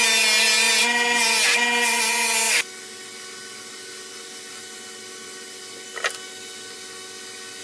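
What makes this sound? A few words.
bench buffer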